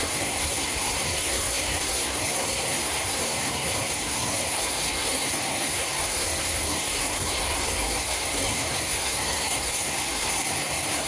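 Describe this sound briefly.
Large horizontal band sawmill cutting lengthwise through a giant log: a steady, unbroken noise of the blade running through the wood, with a few faint steady tones from the mill's motors and wheels.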